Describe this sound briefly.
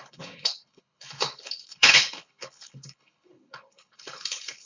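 Trading card packs being torn open and their foil wrappers crinkled, with cards handled in between. The sound is an irregular run of short crackling rustles with brief pauses.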